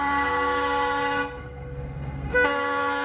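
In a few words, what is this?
train horn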